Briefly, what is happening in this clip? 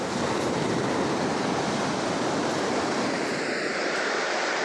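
Ocean surf washing up a flat sand beach on an incoming tide: a steady rush of breaking waves and shallow wash.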